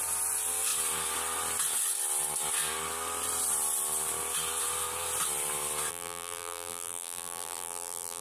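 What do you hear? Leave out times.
Backpack brush cutter's small petrol engine running under load while its metal blade cuts grass and woody weeds; the engine pitch rises and falls as the throttle and the cutting load change.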